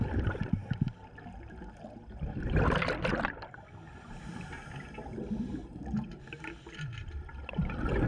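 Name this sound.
scuba regulator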